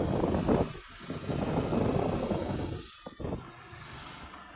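Wind rushing over the microphone with road and engine noise from a moving motorcycle, in uneven surges with brief dropouts, easing off about three and a half seconds in.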